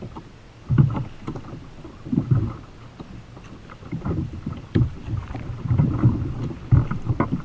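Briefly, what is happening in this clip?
Choppy sea slapping and knocking against a Feelfree Lure 13.5 fishing kayak's plastic hull in irregular low thumps, with wind on the microphone.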